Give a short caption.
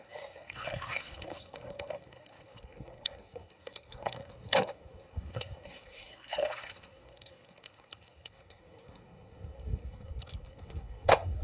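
Small splashes and drips of water with scattered sharp clicks and knocks, as toy cars are handled and dropped into water.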